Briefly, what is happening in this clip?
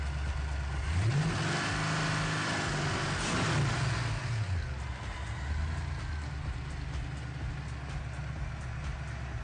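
1988 Mustang GT's 5.0 L (302) small-block Ford V8, with a Trick Flow cam, long-tube headers and Mac mufflers, idling on Holley Terminator X fuel injection.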